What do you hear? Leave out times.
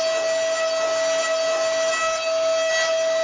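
CNC milling machine's end mill cutting a metal part: a steady high-pitched whine with a scraping hiss under it.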